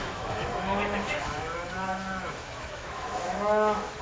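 Bull mooing three times, short level-pitched calls about a second apart, the last the loudest.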